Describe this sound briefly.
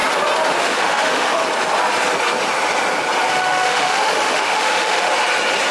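Helicopter flying past overhead: a steady, rapid rotor beat with a high steady whine over it.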